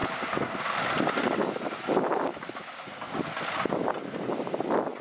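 Diesel construction machinery running, with wind gusting on the microphone.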